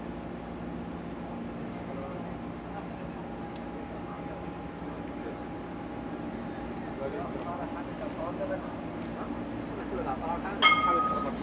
arrêt Moutonnerie rêve du loup - arrêt Moutonnerie
Tram arriving and departures, voices at the Tram Station Moutonnerie rêve du loup
wednesday april the 22th
Zoom H4 with AT8022
22 April 2015, 16:18